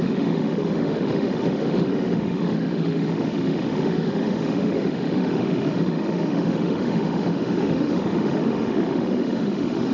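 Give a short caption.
A long freight train of covered sliding-wall boxcars rolling past close by: a steady, loud rumble of steel wheels on the rails that holds even throughout.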